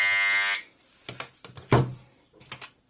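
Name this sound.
engraving pen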